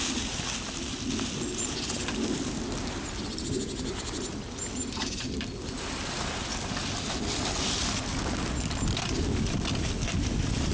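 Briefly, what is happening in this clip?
A small campfire catching: a burning tinder bundle set into dry twigs.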